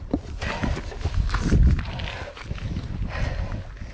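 Footsteps of hiking shoes on bare, rough volcanic rock, an irregular run of scuffs and steps, with wind rumbling on the microphone.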